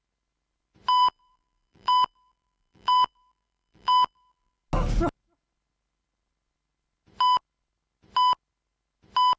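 Film-leader countdown beeps: four short, high beeps one second apart, then a split-second burst of a film's soundtrack, the seven-frame fragment. After a pause of about two seconds the countdown begins again with three more beeps.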